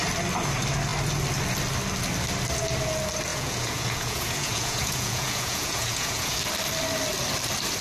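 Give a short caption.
Potato roll samosas deep-frying in hot oil.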